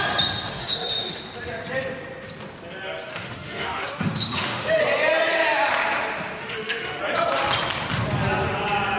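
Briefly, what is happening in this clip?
Basketball game sounds in an echoing gym: a ball bouncing on the hardwood floor, sneakers squeaking in short bursts, and players calling out.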